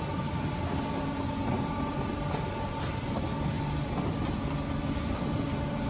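Chain conveyor for raw sawdust and chips running, its chain and flights rumbling steadily along the trough, over a steady machine hum with a few constant whining tones from the plant's running equipment.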